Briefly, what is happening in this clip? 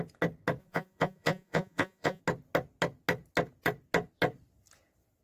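Round wooden carver's mallet striking a carving chisel into a wooden panel, driving it along the marked-out lines of a relief carving.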